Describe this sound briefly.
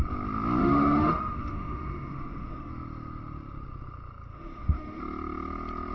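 Enduro dirt bike engine revving up and falling back again and again while riding a rough dirt trail, with frequent knocks and rattles from the bumps.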